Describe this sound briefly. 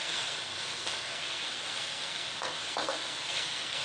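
Food sizzling in a wok over a propane wok burner while a metal ladle and spatula stir and scrape it, with frequent short clinks of metal on the wok.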